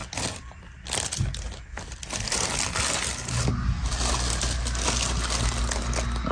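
Clear plastic zip-lock bags crinkling as a hand pushes through and handles them, in short irregular rustles. A low steady hum comes in about three and a half seconds in, and a brief voice is heard near the end.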